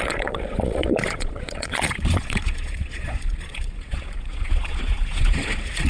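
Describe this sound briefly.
Muddy pond water gurgling and sloshing around an action camera that has just plunged in with a jumper.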